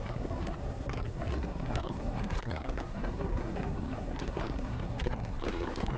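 Loud, continuous wind buffeting on a phone microphone from a vehicle moving at highway speed, over the vehicle's low road rumble.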